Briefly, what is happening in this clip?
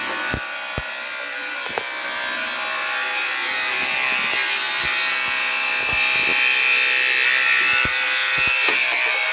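Small battery-powered toy boat's electric motor and propeller running with a steady buzz, with scattered knocks and clicks throughout.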